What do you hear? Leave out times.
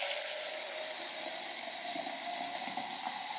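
Kitchen faucet water pouring into a glass tumbler in a stainless-steel sink.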